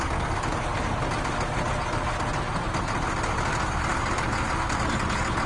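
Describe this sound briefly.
A motor grader's diesel engine running at a steady idle, with an even low throb.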